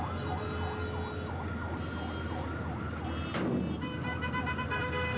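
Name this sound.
siren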